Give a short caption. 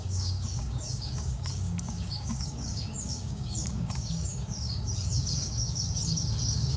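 Baya weavers chattering at their nest colony: a dense, continuous stream of short, high chirps, broken by three brief silences.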